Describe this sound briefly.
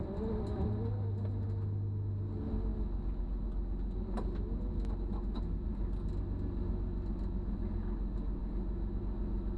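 Rally-prepared BMW E36 325's straight-six engine idling steadily while the car is stationary, heard from inside the stripped cabin.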